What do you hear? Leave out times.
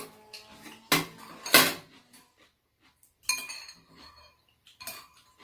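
Metal spoons and chopsticks clinking and scraping against ceramic soup bowls and a metal serving tray during eating.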